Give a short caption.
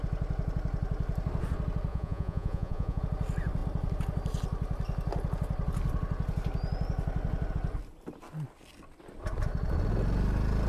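Small scooter engine idling with an even, rapid putter.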